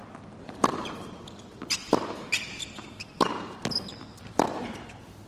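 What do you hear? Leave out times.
Tennis ball struck back and forth with rackets in a baseline rally on a hard court.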